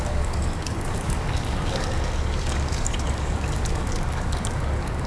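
Blended Bermuda grass (arugampul) juice poured steadily from a steel jug through a fine steel mesh strainer into a steel bowl, trickling through the mesh.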